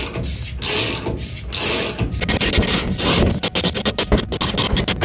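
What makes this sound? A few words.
ratchet wrench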